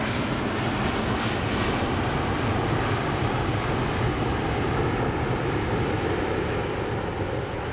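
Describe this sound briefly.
Airbus A350-900's Rolls-Royce Trent XWB jet engines at take-off thrust, growing louder as the airliner approaches.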